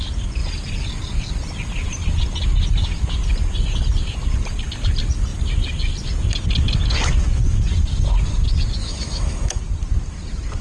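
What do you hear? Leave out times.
Small birds chirping and calling on and off, over an uneven low rumble.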